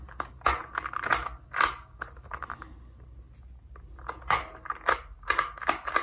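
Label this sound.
puzzle clock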